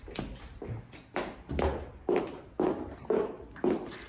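Footsteps on a wooden floor at a steady walking pace, about two steps a second, growing louder about a second in.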